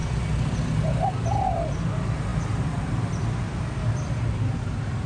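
Spotted dove cooing: a two-part coo about a second in, and the next coo starting at the very end, over a steady low rumble. It is the call of a decoy dove used to lure wild spotted doves.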